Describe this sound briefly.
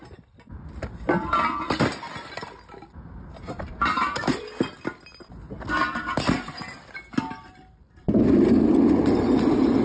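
Glass bottles and porcelain smashing: a series of crashes with clinking, ringing shards.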